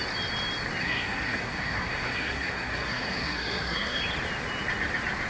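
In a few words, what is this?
bird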